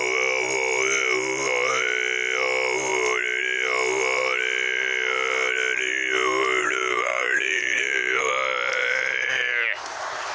Speech > Solo speech
recorded at mobile phone